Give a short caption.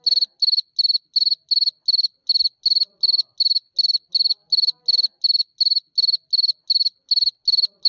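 A cricket chirping steadily.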